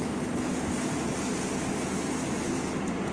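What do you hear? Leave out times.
Crane machinery working a clamshell grab: its engine and winch running with a loud, steady drone.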